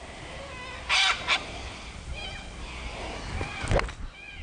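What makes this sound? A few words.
golf club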